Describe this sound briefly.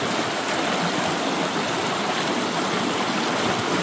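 Small creek flowing over rocks.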